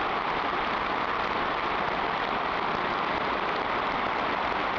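Large football stadium crowd making a loud, steady wall of voices, heard from within the stands.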